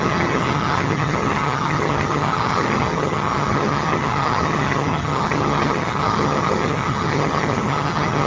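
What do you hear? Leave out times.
Passenger express coaches passing at speed close by: a loud, steady rumble of wheels clattering on the rails, with a thin steady high whine over it.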